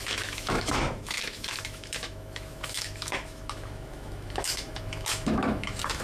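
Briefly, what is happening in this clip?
Wooden spatula stirring and scraping a thick white sauce in a frying pan: irregular scrapes, taps against the pan and sticky squelches as the sauce is worked, over a low steady hum.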